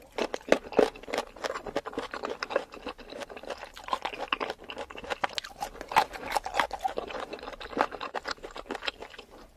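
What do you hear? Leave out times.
Close-up chewing and crunching of crisp food, many irregular crunches in quick succession.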